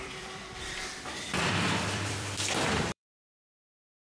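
A loud, sudden slam about one and a half seconds in that carries on as a noisy rumble, with a second sharp hit about a second later. The sound then cuts off abruptly to dead silence.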